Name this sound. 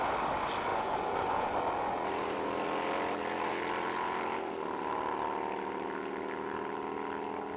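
motorcycle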